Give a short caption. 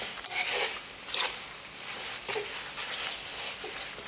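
Dried anchovies and shishito peppers sizzling in a stone-coated wok while a wooden spatula stirs them, scraping and knocking against the pan again and again.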